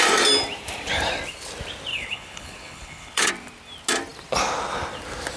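Brief rustles and a couple of sharp clinks and knocks as flatbread and a metal kebab skewer are handled on an aluminium-foil tray.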